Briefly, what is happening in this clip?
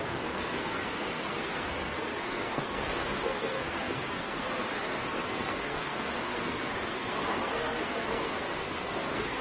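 Steady, echoing wash of noise in an indoor swimming pool hall, from swimmers splashing through their lengths.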